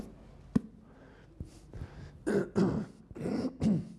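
A man clearing his throat and coughing several times in the second half, after two short sharp clicks.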